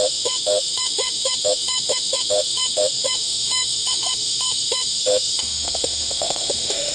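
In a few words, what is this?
metal detector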